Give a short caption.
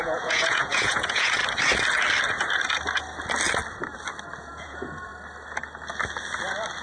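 Close movement noise of a player on the move.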